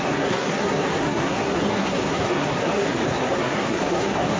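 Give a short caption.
Steady rushing of water over rocks from a small jungle waterfall and stream.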